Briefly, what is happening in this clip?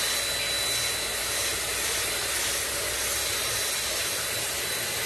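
Eureka Forbes 800-watt handheld vacuum cleaner running steadily with a high motor whine, its nozzle held against an air purifier's grille.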